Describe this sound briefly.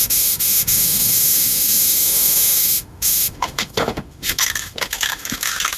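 Aerosol spray paint cans hissing: a few short spurts.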